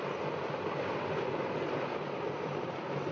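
Mi-26 heavy-lift helicopter flying low overhead with an airliner slung beneath it. Its rotor and turbine engines make a steady, loud noise with a low hum underneath.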